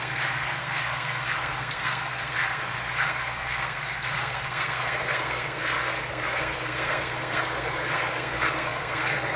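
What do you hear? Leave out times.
Rotating steel drum of a guided nut-roasting machine turning, with a steady dense rattle of nuts tumbling off the internal guide vanes over a low hum from the drive.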